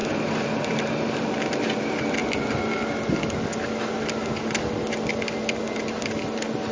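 Metal scribe scratching letters into the painted steel canister of an oil filter: a run of short scratches and ticks, densest from about two and a half seconds in, over a steady low hum.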